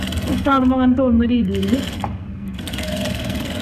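Industrial sewing machine running steadily as it stitches a seam in cotton fabric. A voice is heard over it in the first half.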